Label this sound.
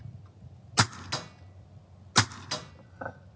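air pistol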